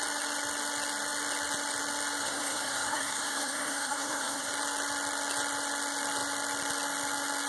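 Power drill running steadily with a continuous whine, spinning a 26-gauge core wire in its chuck as 32-gauge wrap wire is wound around it into Clapton coil wire.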